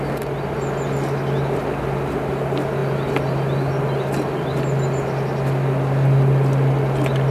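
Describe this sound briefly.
Honeybees buzzing over an open hive, a steady low hum.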